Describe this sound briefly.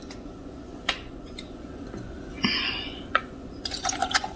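Zero-calorie soda poured from an aluminium can over ice in a glass.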